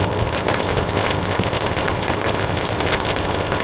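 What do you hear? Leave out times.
Heavy snowfall ambience: a faint steady hiss with frequent irregular soft ticks and crackles of snow landing.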